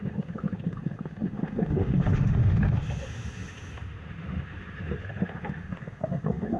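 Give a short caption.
Scuba diver breathing through a regulator, heard underwater.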